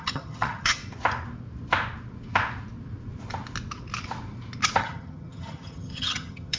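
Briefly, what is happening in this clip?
A quahog (hard clam) being shucked with a thin-bladed clam knife: a string of irregular sharp clicks and scrapes as the steel blade works against and into the shell.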